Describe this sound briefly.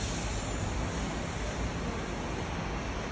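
MAN single-deck diesel city bus pulling slowly forward, a steady engine and tyre rumble.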